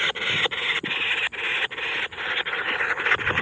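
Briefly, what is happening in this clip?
White-throated kingfisher nestlings calling in their nest burrow.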